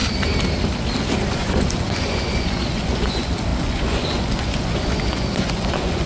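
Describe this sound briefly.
Soft barefoot footsteps on a damp dirt path.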